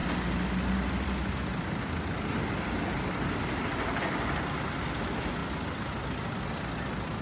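Truck engine running steadily under a truck-mounted aerial work platform as its boom is raised and moves, a low even hum with a faint steady drone.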